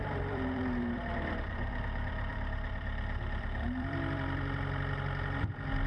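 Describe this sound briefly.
A Caterpillar 299D XHP compact track loader running and driving, its diesel engine and drive rising and falling in pitch as the machine moves.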